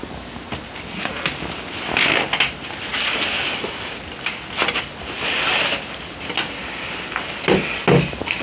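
Light taps and scratchy rustles of a baby's hands patting and rubbing a woven rush chair seat, with two louder thumps about half a second apart near the end.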